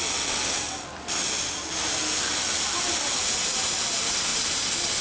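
Small Lego Technic electric motor and its plastic gear train running with a steady high hiss, tilting the transporter's deck upward. It stops briefly about a second in, starts again, pauses for a moment just before two seconds, then runs on steadily.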